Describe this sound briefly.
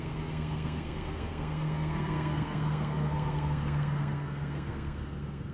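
A CC 201 diesel-electric locomotive hauling a passenger train past on the rails: a steady engine drone and rail rumble.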